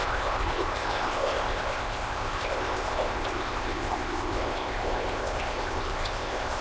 Soundscapes > Nature
A recording of water from a small stream passing through a trash screen.
ambience, field, flowing, Re, recording